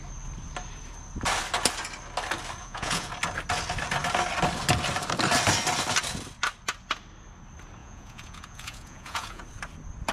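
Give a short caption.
Aluminum extrusion scrap being handled and moved: scattered knocks and clanks.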